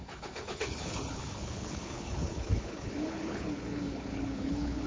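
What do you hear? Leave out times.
A motor vehicle running.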